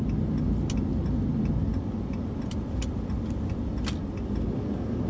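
Steady low rumble of a diesel pickup truck driving, heard from inside the cab, with engine and road noise and a few light ticks from loose items rattling.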